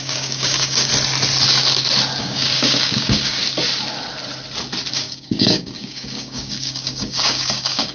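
Black plastic bag wrapping crinkling and rustling as a cardboard parcel is handled and unwrapped, with one sharp knock about five seconds in. A low steady hum runs underneath.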